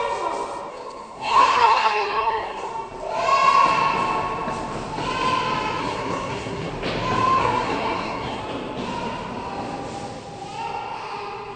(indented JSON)
{
  "title": "Galerie Futura, Holeckova ulice",
  "date": "2011-12-18 17:48:00",
  "description": "Inside the Futura a gallery for conemporary arts with my dougter, singing, make a photo and lets leave.",
  "latitude": "50.07",
  "longitude": "14.39",
  "altitude": "226",
  "timezone": "Europe/Prague"
}